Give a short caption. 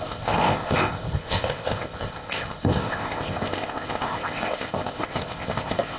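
A large pot of lamb and potato curry simmering.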